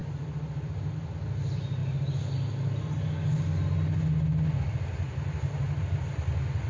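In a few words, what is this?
rumble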